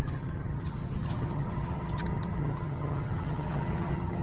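Steady low rumble of a nearby motor vehicle's engine, with a few light clicks about two seconds in.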